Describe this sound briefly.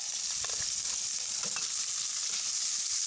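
Flour-dredged pike pieces frying in hot oil in a pan: a steady sizzle with scattered pops.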